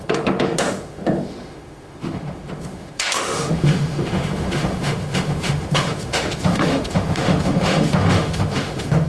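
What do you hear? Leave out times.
Metal ultrasonic transducers being handled on a steel plate: an irregular run of small clicks and knocks as they are set down and twisted onto threaded studs.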